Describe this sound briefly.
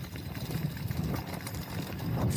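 Mountain bike riding over a rough dirt trail.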